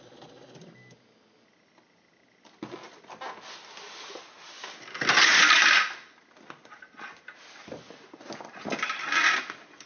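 A 3D printer's stepper motors whir steadily for about a second, then stop. After a short quiet, hands rummage inside the printer frame: rustling and knocking of parts and cables, loudest about five seconds in and again near the end.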